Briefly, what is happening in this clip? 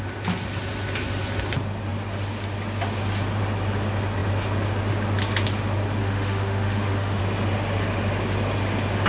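A steady low mechanical hum, with a few light clicks and knocks scattered through it.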